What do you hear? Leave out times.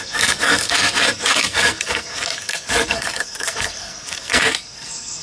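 Hand saw cutting wood in quick, even back-and-forth strokes, with one short break early on.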